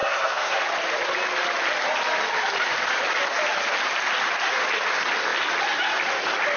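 Audience applauding loudly and steadily, with crowd voices mixed in near the start.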